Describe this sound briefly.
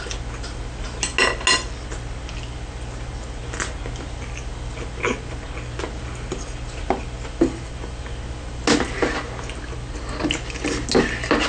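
Close-miked chewing and biting of chewy rice cakes and dumplings, with scattered clicks and scrapes of wooden chopsticks and a wooden spoon in the food cups.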